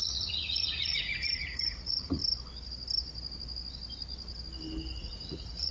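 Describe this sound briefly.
Cricket chirping continuously in quick, even trains of high pulses. A few lower falling trills from another animal come in now and then.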